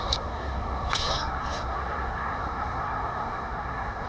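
A golf club striking the ball in a short chip shot: one sharp click about a second in, over faint outdoor background.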